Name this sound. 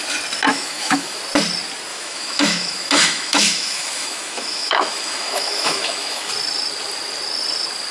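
hand tool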